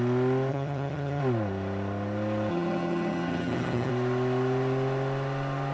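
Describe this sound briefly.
Ford F-150's 3.5L EcoBoost twin-turbo V6 through an aFe Atlas 4-inch single side-exit cat-back exhaust.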